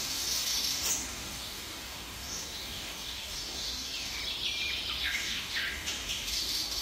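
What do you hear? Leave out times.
Wild songbirds singing and calling, many short chirps and trills scattered throughout, over a low steady rumble.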